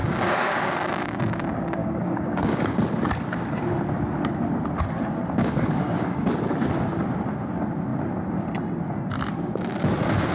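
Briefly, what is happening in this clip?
Aerial fireworks shells bursting in the sky, a rapid irregular series of sharp bangs, often several close together, over a continuous noisy wash of sound between the bursts.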